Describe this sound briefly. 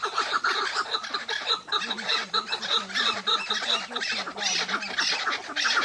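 Chukar partridges calling over each other in a long unbroken stream of rapid chuckling notes: the 'hıngırma' challenge call of males contesting one another.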